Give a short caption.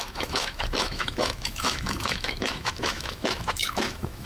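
Close-miked chewing of thick, glassy pieces of jellyfish.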